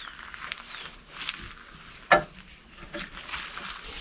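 Steady high-pitched insect chorus, with a canvas shower curtain rustling as it is hung on its frame and one sharp click a little past two seconds in.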